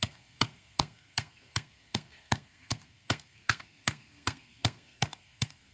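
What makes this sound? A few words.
hammer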